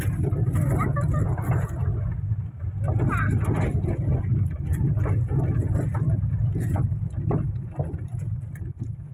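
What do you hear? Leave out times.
Low rumble and scattered knocks inside a car driving slowly over a narrow, rocky village road.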